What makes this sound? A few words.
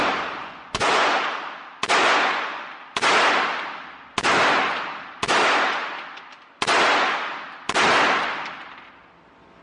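pistol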